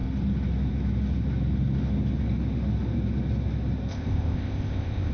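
Running noise of an S-Bahn electric commuter train, heard inside the carriage: a steady low rumble of wheels on the track, with a few faint clicks.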